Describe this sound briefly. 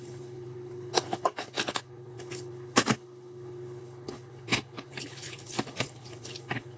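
Dishes being washed by hand under a thin stream from the tap in a stainless steel sink: scrubbing.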